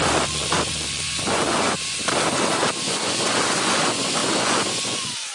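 Hand-held angle grinder grinding the end of a flat metal bar. The grinding hiss comes in repeated passes over a steady motor whine. About five seconds in, the grinder is switched off and the whine falls in pitch as the disc spins down.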